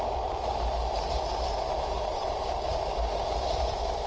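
Sundarban Express passenger train running at speed, heard from aboard: a loud, steady rumble and rush of wheels on the rails, with no distinct clickety-clack beat.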